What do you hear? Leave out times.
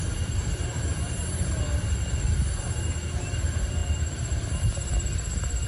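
Heavily loaded sugarcane truck's engine pulling slowly away through mud, a low uneven rumble. A steady high insect drone runs under it.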